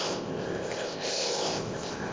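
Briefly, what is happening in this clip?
A person breathing hard.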